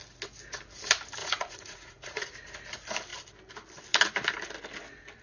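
Irregular crinkling and rustling close to the microphone, with scattered sharp clicks and scrapes, the loudest about a second in and just after four seconds in.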